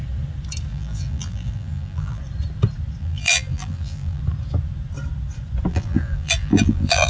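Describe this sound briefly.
A metal spoon clinking and scraping against a porcelain bowl while scooping out walnut stuffing for the quinces. There are a few sharp clinks.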